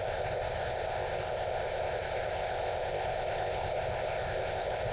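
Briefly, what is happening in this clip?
Radio receiver putting out a steady hiss of static, with a low hum underneath.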